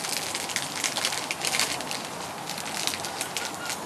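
Outdoor ambience: a steady hiss with many short, irregular high-pitched ticks and chirps scattered through it.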